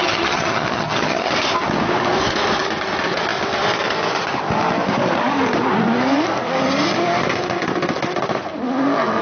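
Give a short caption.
Drift cars sliding with tyres squealing and screeching, their engines revving up and down.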